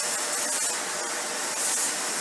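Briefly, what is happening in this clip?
Dyson Ball Animal 3 upright vacuum running on a tile floor: a steady rushing hiss of motor and suction with a faint whine. Scattered small clicks come as debris is drawn up into the cleaner head.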